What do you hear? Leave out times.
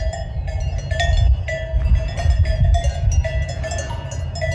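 Bells on a herd of grazing cattle, many of them clanking and ringing at once in an irregular jangle.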